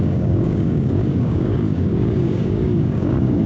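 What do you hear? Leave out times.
A pack of small single-cylinder four-stroke minibike engines, the rider's own Ohvale 110 among them, idling and blipping on the starting grid.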